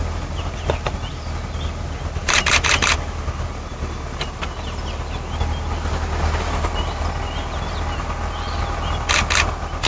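Camera shutters firing in rapid bursts: a run of about five quick clicks about two and a half seconds in, then more quick runs of clicks near the end, over faint bird calls.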